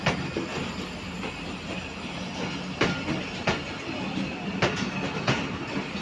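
Pakistan Railways passenger coaches rolling past at close range as the train pulls out, a steady rumble of wheels on rail. Pairs of sharp clicks come as each bogie crosses a rail joint, three times.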